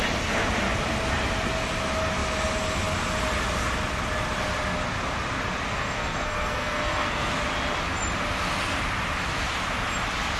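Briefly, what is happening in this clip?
Steady roar of dense road traffic from a busy highway, mixed with a departing jet airliner climbing away.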